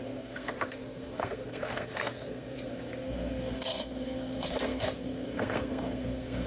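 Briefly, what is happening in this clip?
Steel dental instruments clinking and plastic trays clacking as they are sorted into a plastic instrument cassette and handled, in scattered clicks throughout over a steady low hum.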